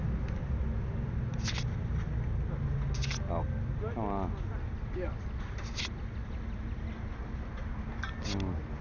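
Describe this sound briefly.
Steady low rumble of idling vehicles.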